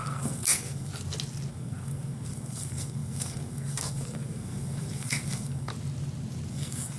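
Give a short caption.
Toenail nippers snipping a thick, fungus-thickened toenail.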